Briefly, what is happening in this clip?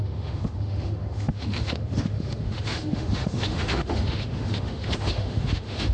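Handling noise from a phone recording with its picture covered: dense rustling, clicks and knocks on the microphone.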